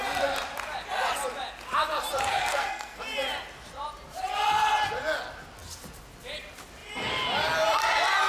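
Voices shouting and yelling in an indoor arena through the last seconds of a taekwondo bout, with no clear words. The shouting swells to its loudest burst about seven and a half seconds in.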